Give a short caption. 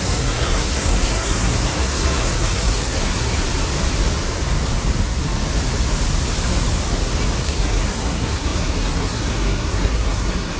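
Waterfall and river rapids pouring over rocks: a loud, steady rush of water.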